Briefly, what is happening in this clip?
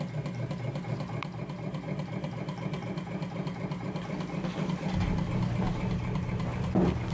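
Reichelt model Stirling engine running steadily, with a fast, even mechanical clatter. A few sharper knocks stand out.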